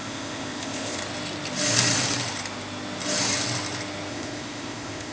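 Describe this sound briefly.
Industrial flatbed sewing machine stitching along a fabric edge.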